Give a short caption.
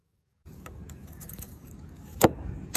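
Electric drill with a masonry bit boring steadily into a concrete wall.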